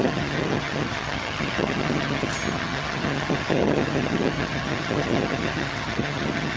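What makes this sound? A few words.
crane engine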